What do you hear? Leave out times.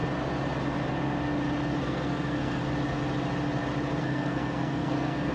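Compressed air blowing water out of an open water line, a loud fluttering hiss of air and spray.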